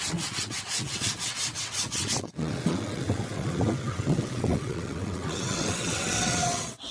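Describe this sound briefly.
Sanding paper rubbing on the sheet-metal panels of a UD Nissan truck cab in quick, even back-and-forth strokes, over several short cut-together clips.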